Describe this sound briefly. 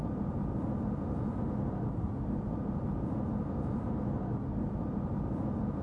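Mercedes-Benz SLS AMG E-Cell electric sports car driving, heard as a steady rumble of tyre and wind noise with no engine note.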